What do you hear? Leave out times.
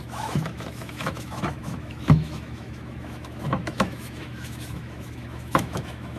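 Hard plastic air intake tube clunking and scraping against the plastic air box as it is worked into place over its lubricated rubber bushings.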